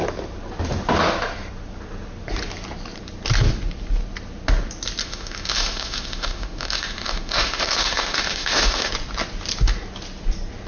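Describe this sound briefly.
Foil trading-card packs crinkling and tearing as they are handled, pulled from the box and ripped open, in irregular rustling bursts. A few dull thumps.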